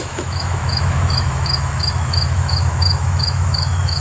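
A cricket chirping steadily, about two to three short chirps a second, over a louder low steady rumble.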